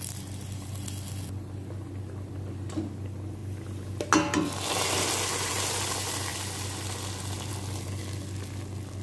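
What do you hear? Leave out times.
Sliced garlic sizzling as it fries in hot oil in a nonstick pan, stirred with a spatula, with a few sharp knocks of the spatula against the pan.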